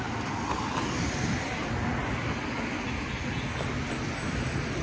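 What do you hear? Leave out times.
City street traffic: a steady wash of passing cars and engines.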